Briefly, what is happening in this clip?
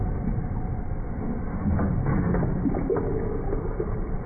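A metal ladle stirring chicken curry in an aluminium pot, scraping and knocking against the pot.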